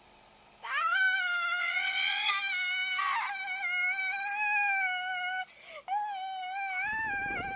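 A child's voice holding a long, high-pitched wavering note, like a drawn-out squeal. It starts about half a second in, breaks briefly about five and a half seconds in, and picks up again.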